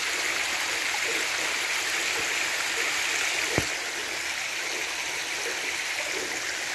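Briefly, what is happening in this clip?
Steady rush of running water, like a stream, with an even hiss and only a few faint knocks.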